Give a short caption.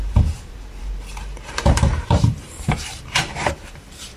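Plastic cordless-tool battery packs handled and set down on a silicone work mat: scattered clicks, knocks and rubbing.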